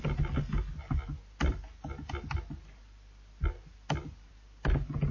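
Typing on a computer keyboard: a quick run of key clicks, then a few spaced, louder clicks near the end.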